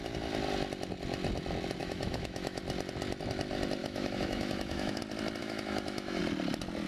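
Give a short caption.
Two-stroke petrol brush cutter running loud at high revs.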